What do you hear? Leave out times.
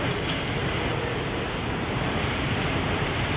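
Freight train of open wagons rolling past: a steady loud rumble and clatter of steel wheels on the rails.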